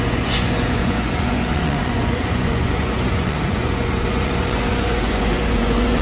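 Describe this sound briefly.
Sumitomo SH210-6 hydraulic excavator's diesel engine running with a steady drone under working load.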